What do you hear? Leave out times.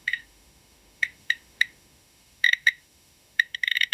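Thermo Scientific RadEye B20 survey meter's audible count clicks: short high chirps at irregular, random intervals, coming in dense clusters at times. It is counting radiation from blast furnace slag at an elevated dose rate of about 1 µSv/h.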